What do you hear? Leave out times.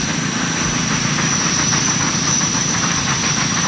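Steam traction engine working, with a steady hiss of steam over the engine's running.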